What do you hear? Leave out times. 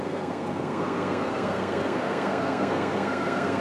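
MBTA Orange Line subway train rumbling in the underground station, growing louder.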